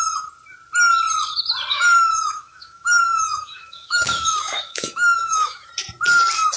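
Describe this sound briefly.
Birds calling.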